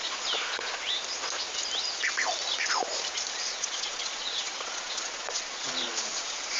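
Steady outdoor background hiss with a few faint, falling bird calls and occasional light clicks.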